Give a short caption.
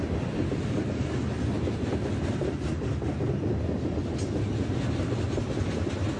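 Loaded steel coil cars of a freight train rolling past at close range: a steady, loud rumble of steel wheels on rail, with scattered clicks from the wheels over the rail joints.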